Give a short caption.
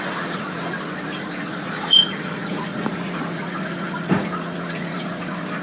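Aquarium water trickling and bubbling from the tank's filter and air line over a steady low electrical hum of the pump.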